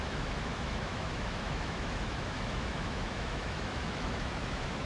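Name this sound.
weir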